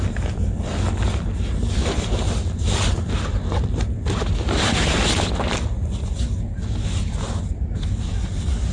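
Rustling and swishing of waterproof bivy-cover fabric and its stuff sack as the bivy is pulled out and unrolled, with a louder swish a little past the middle. A steady low hum sits underneath.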